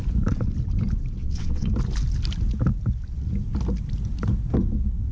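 Wind buffeting the camera microphone as a heavy low rumble, with scattered clicks and knocks of fishing gear and a landing net being handled on a plastic fishing kayak.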